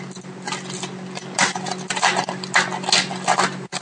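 Foil trading-card pack wrapper crinkling and tearing as it is opened by hand, in a string of sharp, irregular crackles that come thicker in the second half, over a steady low hum.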